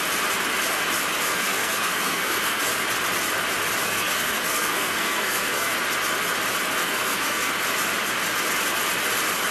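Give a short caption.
Engine lathe running as a high-speed-steel tool turns an eccentric diameter on a steel part held offset in a four-jaw chuck. An even running and cutting noise that does not change.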